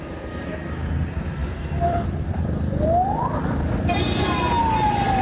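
Road and engine noise from riding in traffic, with a loud siren-like wail near the end: a tone sweeps up about three seconds in, then from about four seconds a strong tone glides slowly down in pitch.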